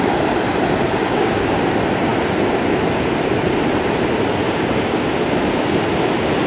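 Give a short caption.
Ocean surf breaking on a sandy beach: a steady, continuous wash of waves with no single crash standing out.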